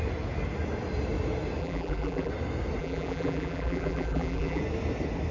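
Freight train of autorack cars rolling past at close range: a steady, heavy rumble of wheels on rail with a faint steady tone running over it.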